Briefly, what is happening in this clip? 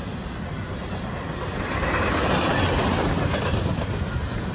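Empty bathtub coal gondolas of a freight train rolling past, steel wheels clattering over the rail with a steady clickety-clack.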